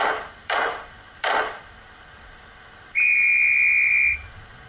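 Sound decoder of a Roco H0 BR 218 diesel locomotive model playing its departure sequence. It gives three short bursts of noise about two-thirds of a second apart, then after a pause a single steady, high whistle blast lasting just over a second: the guard's signal for the train to depart.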